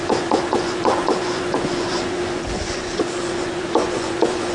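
Stylus tapping and clicking on a tablet screen during handwriting: irregular sharp clicks, with a gap of about a second in the middle, over a steady faint hum.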